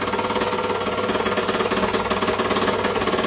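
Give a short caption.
Super 8 film projector running: a steady motor whir with the chatter of the film transport.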